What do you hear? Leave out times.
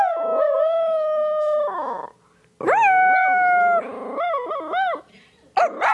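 Schipperke dog howling in long drawn-out notes, broken up by wavering rising-and-falling 'woo' notes and a few short yips, with two brief pauses.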